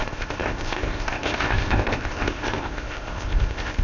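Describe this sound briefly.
Mountain bike ridden over rough rocky trail: tyres, chain and frame rattling and knocking irregularly on rock.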